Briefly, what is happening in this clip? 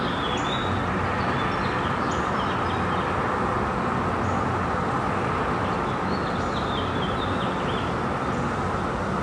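Steady drone of distant traffic.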